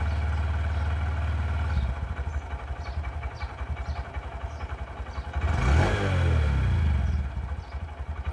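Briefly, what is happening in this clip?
Stock Honda SP 125 BS6 single-cylinder engine and exhaust idling steadily for most of the time.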